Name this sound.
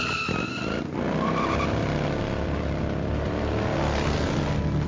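motorcycle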